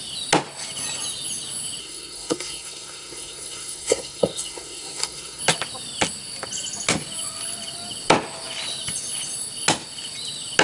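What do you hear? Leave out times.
Cleaver chopping roasted goat meat on a wooden stump chopping block.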